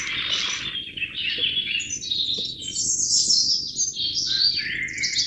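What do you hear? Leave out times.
Woodland birds singing, several at once: a dense mix of quick chirps, whistles and trills.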